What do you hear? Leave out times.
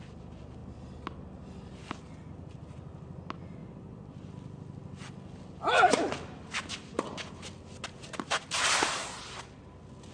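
Sounds of a tennis rally: sharp knocks of the ball off rackets and court.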